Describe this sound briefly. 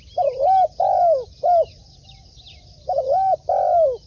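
Spotted dove cooing in four short phrases of three or four hoarse, rounded notes each.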